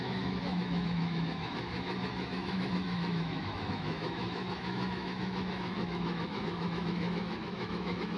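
Lonking CDM833N wheel loader's diesel engine running steadily with a constant drone while the loader moves off with a full bucket of sand.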